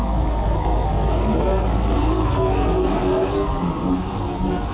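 A steady low rumble that drops away about halfway through, with faint voices over it.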